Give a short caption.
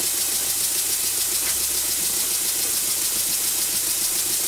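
Blackgates Twin model steam engine, a twin oscillating-cylinder engine, running with a steady hiss of exhaust and fine rapid pulsing.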